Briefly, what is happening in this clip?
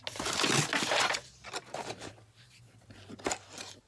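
Packaging being handled and torn open by hand.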